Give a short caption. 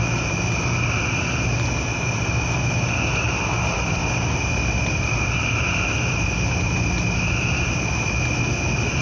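Chorus of insects, crickets among them, trilling steadily.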